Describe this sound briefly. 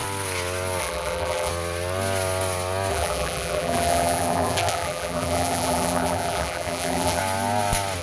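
Yasuka backpack brush cutter engine running hard, its pitch rising and falling again and again as the spinning cutter head is swung through grass and weeds.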